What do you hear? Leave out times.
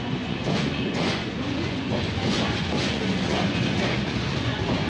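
Indian Railways passenger coaches rolling past as the train pulls out: a steady rumble.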